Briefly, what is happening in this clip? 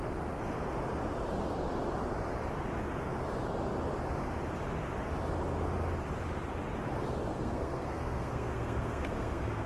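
Steady rush of water pouring through a small dam's sluice gates.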